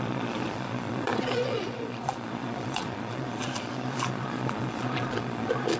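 Steady low hum of cafe equipment, with about six short sharp clinks and taps from a blender jug and plastic cups as a thick green tea smoothie is poured.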